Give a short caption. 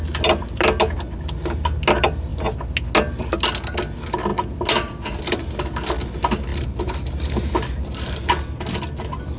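A hand ratchet wrench clicking quickly as it is worked back and forth to loosen the top bolts at a van's rear wheel hub.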